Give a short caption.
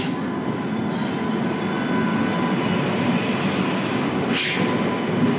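WAP-7 electric locomotive and its coaches rolling in along the platform as the train arrives, a steady rumble of wheels on rail.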